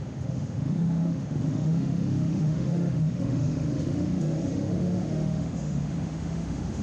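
A motor vehicle's engine running steadily: a loud, low, even hum that grows a little louder about a second in.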